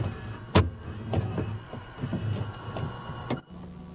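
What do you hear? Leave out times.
Sound of a VHS cassette being loaded into a VCR.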